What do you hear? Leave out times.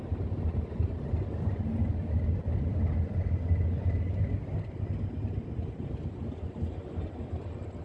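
Diesel locomotive engine running close alongside a slowly departing train.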